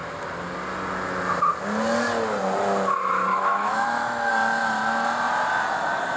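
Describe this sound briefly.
Nissan R32 Skyline sedan driven hard in autocross: engine revving up and down through gear changes, with tyres squealing as it slides through the turns. The sound comes in two long stretches with a quieter lull between them.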